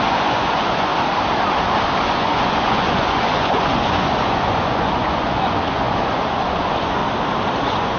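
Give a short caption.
Sea surf washing on the beach: a steady roar of breaking waves.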